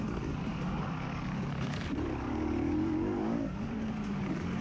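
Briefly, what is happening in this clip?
Motocross dirt bike engine at race pace.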